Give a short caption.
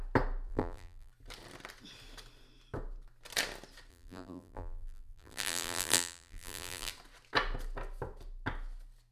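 Tarot cards being shuffled and handled: a run of crisp clicks and slaps.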